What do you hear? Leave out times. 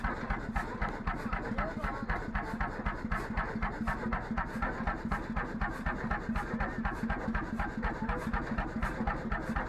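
1943 Bjørnevik 20 hp single-cylinder semi-diesel (hot-bulb) engine running steadily at idle, with an even, unchanging beat.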